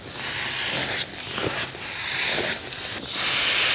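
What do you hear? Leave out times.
Blackwolf Hexatherm 3D self-inflating camping mattress being rolled up toward its open deflate valve: air hisses out in several surges as the mat is squeezed, mixed with fabric rustling.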